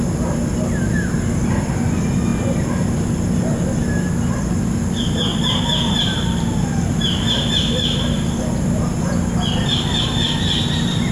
Soundscapes > Urban
250722 051113 PH Dawn chorus and light rain at sunrise in Filipino suburb
Dawn chorus and light rain at sunrise in a Filipino suburb. I made this recording at about 5:15AM, from the terrace of a house located at Santa Monica Heights, which is a costal residential area near Calapan city (oriental Mindoro, Philippines). One can hear the atmosphere of this place at sunrise, with some crickets, dawn chorus from local birds that I don’t know, roosters and dogs barking in the distance, as well as some distant fishermen’s motorboats. At #6:46, the cicadas start to make their noise, and at #11:35, the bell from the nearby church will start to ring while big dark clouds and light rain are approaching, forcing me to stop the recorder before it will become too wet ! Recorded in July 2025 with a Zoom H6essential (built-in XY microphones). Fade in/out applied in Audacity.